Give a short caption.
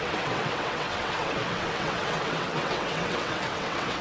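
Hornby OO-gauge model steam locomotive and coaches running along the track: a steady rolling hiss with faint ticking from the wheels as the train passes.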